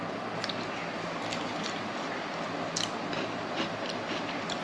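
A person eating: chewing, with a few faint clicks scattered through.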